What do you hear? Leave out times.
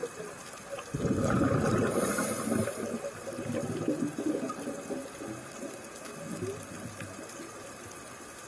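A scuba diver's exhaled breath bubbling out of the regulator, heard underwater.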